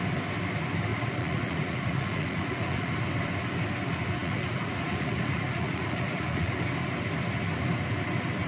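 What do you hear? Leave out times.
Steady, even hiss of gas stove burners with covered pots cooking on them, the lidded pot simmering and steaming.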